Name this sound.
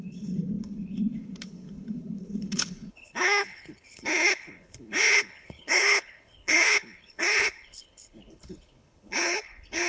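goose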